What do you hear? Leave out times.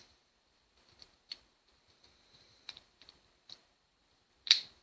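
Small plastic and metal clicks and snaps from a diecast toy monster truck being worked over in the hands.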